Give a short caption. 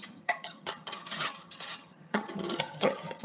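Irregular hammer blows and metal clatter as pots, pans and their parts are knocked apart and tossed on a workbench.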